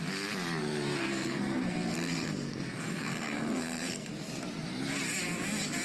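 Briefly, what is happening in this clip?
Several motocross bikes revving hard, engine pitch repeatedly rising and falling and overlapping as riders accelerate along the track and over the jumps.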